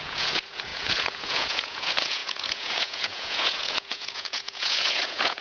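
Large brown paper sack crinkling and rustling as a dog mouths and shakes it, a continuous crackly rustle dense with small crackles.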